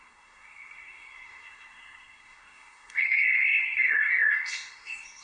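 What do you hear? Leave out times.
A songbird singing.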